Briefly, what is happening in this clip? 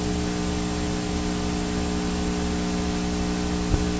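Steady electrical mains hum picked up by a sewer inspection camera system's recording, with a dozen or so short clicks scattered irregularly through it.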